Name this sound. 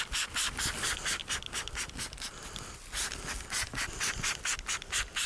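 spray bottle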